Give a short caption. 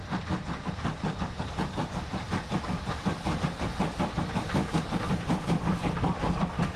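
Steam-hauled train running on the line.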